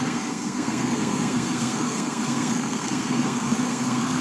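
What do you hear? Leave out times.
Electric soybean milk grinding machine running steadily, grinding soaked soybeans with water into soy milk slurry.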